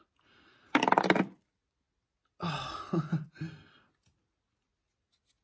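A man's voice making a short breathy sound, then low voice sounds without clear words for a second or so. Near the end only a few faint clicks.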